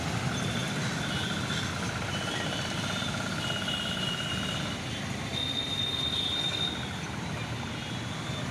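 Steady road traffic noise, with high steady whining tones that come and go through the middle.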